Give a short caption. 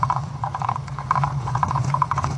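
Road bike's freewheel hub ticking rapidly as the rider coasts downhill, over a steady low rumble.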